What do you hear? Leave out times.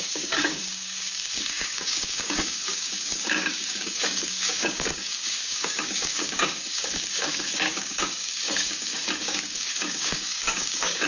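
Rice stir-frying in a frying pan with bacon, prawns and vegetables: oil sizzling steadily under irregular scrapes and clicks of a metal spatula turning the rice against the pan.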